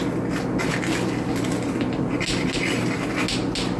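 Rolling pizza-cutter wheel slicing through a baked pizza crust on a metal pizza pan: a scatter of small, sharp clicks and crunches over a steady low hum.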